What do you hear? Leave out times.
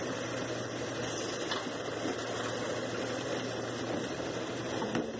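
Garbage truck's engine running at idle: a steady low drone, with a few short faint sounds over it.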